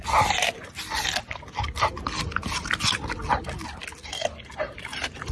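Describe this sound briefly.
English bull terrier biting and chewing watermelon: crunching bites that come irregularly, in bunches, all through.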